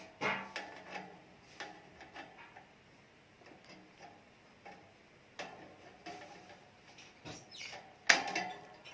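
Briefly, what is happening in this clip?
Steel wire fan guard clicking and clinking as its retaining clips are pried open with pliers.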